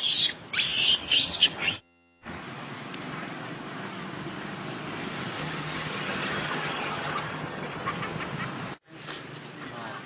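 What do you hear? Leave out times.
Macaque screaming.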